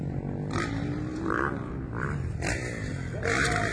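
Motocross dirt bike engines revving, with one rising in pitch about a second in.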